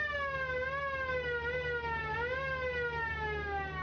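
Modern inboard engine of a vintage wooden runabout under throttle: a high whine that wavers and climbs again a little past halfway, then slowly falls, over a steady low rumble.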